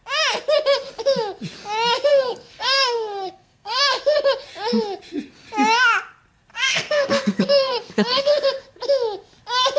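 Baby laughing hard in repeated bouts, each a quick run of high, rising-and-falling laugh notes, with short pauses for breath between them.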